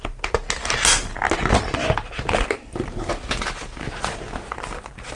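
Paper banknotes and plastic binder envelopes rustling and crinkling as they are handled and the binder's pages are turned, in short irregular rustles and clicks. A sharp snap about half a second in is the loudest sound.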